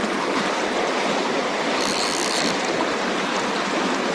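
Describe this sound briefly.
Fast river water rushing over a shallow riffle, a steady hiss and splash.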